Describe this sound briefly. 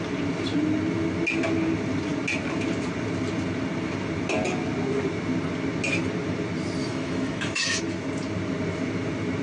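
Metal spatula knocking and scraping against a wok as pork trotter and chicken pieces are stirred.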